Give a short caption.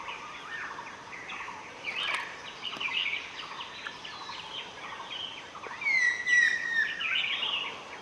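Dense chorus of wild birds calling over one another, many short repeated calls layered together.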